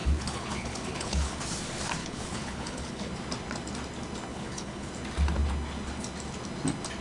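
Scattered clicks of a computer keyboard and mouse, a handful of separate clicks over several seconds, with a few dull low thumps, as the mesh is edited in Blender.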